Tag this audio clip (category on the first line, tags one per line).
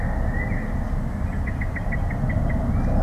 Soundscapes > Nature
nature
raspberry-pi
soundscape